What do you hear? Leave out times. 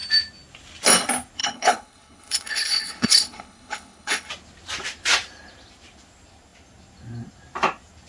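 Metal tools and small hardware clinking and clattering on a workbench as pieces are picked up and set down, some giving a short metallic ring.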